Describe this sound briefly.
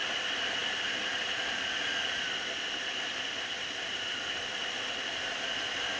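Steady wind rush over an action camera on a moving Suzuki GSR750 motorcycle, with the bike's inline-four engine running faintly underneath.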